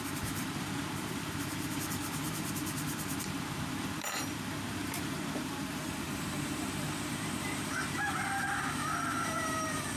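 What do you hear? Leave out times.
A steady low mechanical hum throughout.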